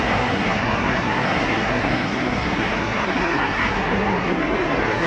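Steady rushing noise of a touchless automatic car wash running.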